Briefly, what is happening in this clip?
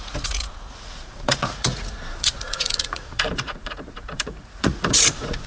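Small hand socket ratchet clicking in short, irregular runs as it backs out the screws holding a car radio in the dashboard.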